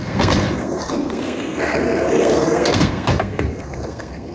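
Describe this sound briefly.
Skateboard wheels rolling over coarse asphalt, swelling and fading as skaters ride past several times, with sharp clacks and knocks of boards hitting the ground.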